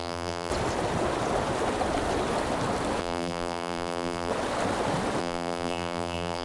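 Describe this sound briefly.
River current running steadily over a rocky bed.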